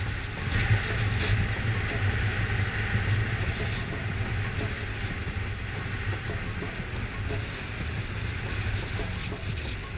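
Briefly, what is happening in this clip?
Kawasaki Versys 650 parallel-twin engine running steadily at road speed, with wind noise over the microphone.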